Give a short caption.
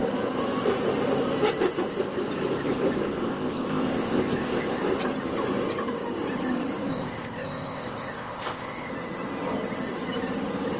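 A Melbourne tram running along its tracks, heard from inside the car: a steady rumble of wheels on rail, with a thin high whine and a fainter motor tone that rises and falls in pitch as the tram changes speed.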